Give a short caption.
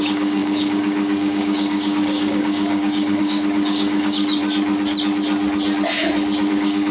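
Domestic chicks peeping.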